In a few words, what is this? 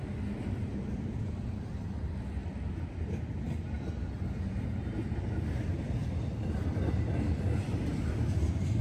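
freight train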